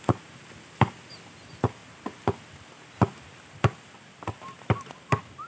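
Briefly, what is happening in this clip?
Basketball being dribbled on a bare dirt court.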